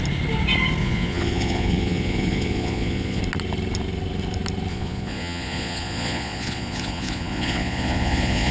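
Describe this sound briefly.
Off-road race truck's engine running.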